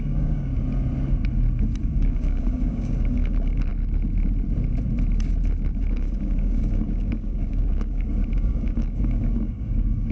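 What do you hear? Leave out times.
Autocross race car engine running hard at racing pace on a dirt track, heard on board as a loud, dense drone that rises and falls with the throttle, with frequent short sharp clicks over it.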